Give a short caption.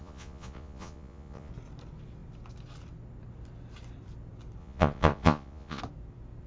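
A trading card being handled and slipped into a clear plastic holder: faint light clicks and rustles.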